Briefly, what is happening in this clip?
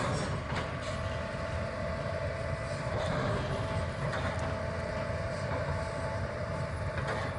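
Hitachi 350-size hydraulic excavator running steadily with a constant tone over the engine noise, its grapple handling steel antenna tube sections that give scattered metal clanks and knocks.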